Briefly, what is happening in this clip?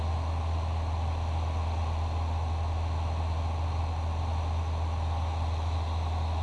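Cessna 172SP's four-cylinder Lycoming IO-360 engine and propeller droning steadily in flight, heard from inside the cabin: a loud, even low hum that holds unchanged throughout.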